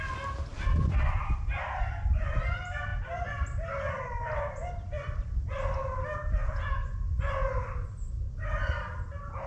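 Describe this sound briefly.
A pack of beagles baying and bawling in overlapping calls as they run a rabbit on the trail. Underneath is a low rumble.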